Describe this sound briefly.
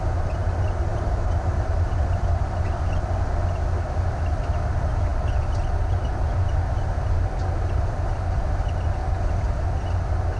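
Thor Vegas motorhome cruising at highway speed: a steady, unbroken low rumble of road, engine and wind noise.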